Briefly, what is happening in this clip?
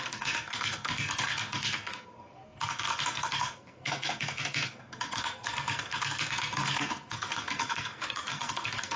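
Fuhlen G610 60% mechanical keyboard with Cherry MX Brown tactile switches being typed on fast, in bursts of rapid keystrokes with short pauses between them.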